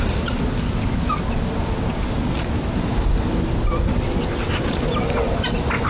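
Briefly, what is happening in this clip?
Scattered short, quiet calls and clicks from a dog and a turkey squaring off, over a steady low rumble.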